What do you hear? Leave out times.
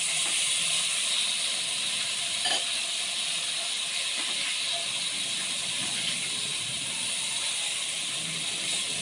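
Pork steaks sizzling in their sauce in a pot over a gas burner: a steady hiss.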